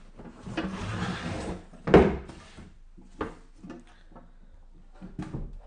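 Cardboard box scraping and sliding as a heavy metal consumer unit is pulled out of it, with a loud thud about two seconds in and a few lighter knocks as the unit is handled and set down on a hard worktop.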